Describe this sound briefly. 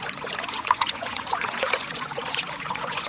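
Shallow rocky stream running over a low stone ledge in a small cascade: a steady trickling rush of water with many small splashes.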